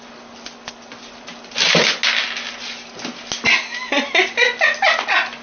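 Yellow Labrador retriever playing with toys on a tile floor: clicks of claws and a rubber ball on the tiles, a louder pitched sound about one and a half seconds in, then a quick run of short high whines near the end.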